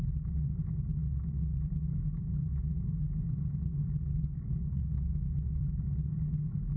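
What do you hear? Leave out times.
Steady, muffled low rumble of road vibration and wind through a camera mounted on a bicycle climbing a rough asphalt street.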